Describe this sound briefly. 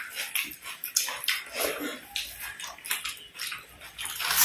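Close-up wet eating sounds: irregular chewing and mouth smacks, with fingers squishing rice and chicken curry on the plates.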